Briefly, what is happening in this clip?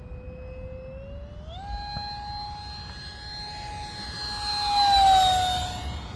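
64 mm electric ducted fan of a foam RC F-16 jet whining in flight.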